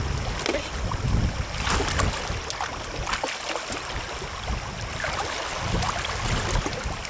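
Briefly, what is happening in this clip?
Moving water sloshing and trickling.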